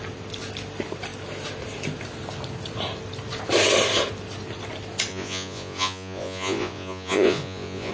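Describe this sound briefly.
Close-up sounds of a person eating water-soaked rice and chicken curry by hand: chewing and mouth smacks with many small irregular clicks.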